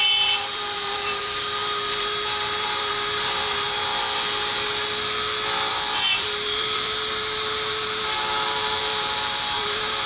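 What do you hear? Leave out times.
Dremel rotary tool running at high speed with a steady whine, its small bit grinding holes through insulation foam board. A few short, louder grinding moments come when the bit bites into the foam.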